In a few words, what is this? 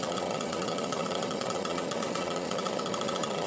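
chainsaw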